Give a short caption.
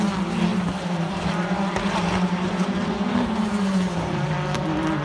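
BTCC touring cars racing, their 2.0-litre turbocharged four-cylinder engines repeatedly climbing in pitch and dropping at each gear change, several cars overlapping.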